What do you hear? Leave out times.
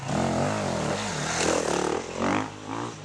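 Enduro dirt bike engine revving up and down several times as the rider goes past, with repeated rises and falls in pitch.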